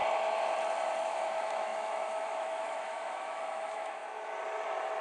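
Model train locomotives running around the track: a steady whirring hum from their motors and wheels on the rails.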